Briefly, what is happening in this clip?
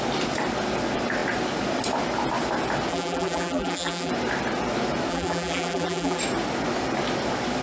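Metal spoon clinking and scraping against the glass rims of mason jars while thick relish is spooned in.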